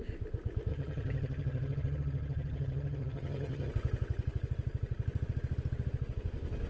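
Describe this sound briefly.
Motorcycle engine running at low speed with an even, rapid pulsing beat, heard up close from on the bike.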